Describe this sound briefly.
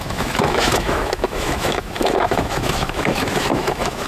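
Footsteps crunching in snow among irregular knocks, rustles and scrapes of camping gear being handled and packed.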